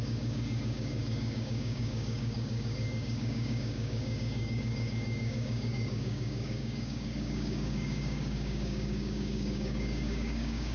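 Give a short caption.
Car engine idling steadily, with several alternators on its belt, and a faint steady high-pitched tone above the engine's low pulsing.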